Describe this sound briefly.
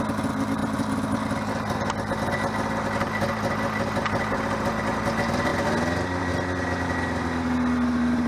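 Snowmobile engine running while the sled rides across the snow, heard from on board.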